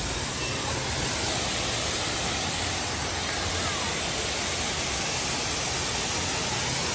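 Wonder Mountain's man-made waterfall pouring into a pool: a steady rushing of water.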